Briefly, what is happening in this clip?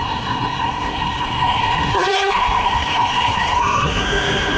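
High Capacity Metro Train electric multiple unit departing a station.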